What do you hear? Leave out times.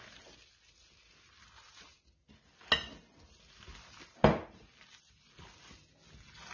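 Gloved hands kneading raw ground-meat meatloaf mixture in a ceramic bowl: soft wet squelching and the rustle of plastic gloves. A few sharp knocks against the bowl come through.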